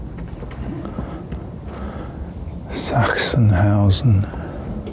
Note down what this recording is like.
Close to the entrance of the cemetary, the memorial is a circle of stones each bearing the name a concentration camps.